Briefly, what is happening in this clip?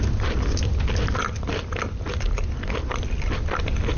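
Close-miked chewing of ketchup-dipped french fries: biting and crunching with a dense run of small mouth clicks and crackles.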